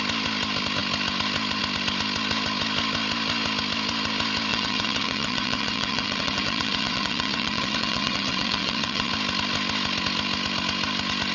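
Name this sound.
chainsaw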